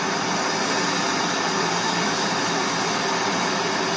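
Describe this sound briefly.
Handheld gas blowtorch burning with a steady rushing sound as it heats the cylinder block of a seized Briggs & Stratton petrol engine, to free it after a soaking in penetrating spray.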